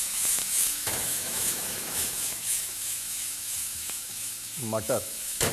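Cumin seeds and asafoetida sizzling and crackling in hot oil in a pan. The hiss fades gradually, and there is one sharp knock about two-thirds of the way in.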